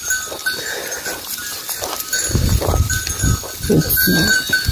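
Sheep bells clinking on and off among a grazing flock of sheep, with a short sheep bleat about three and a half seconds in.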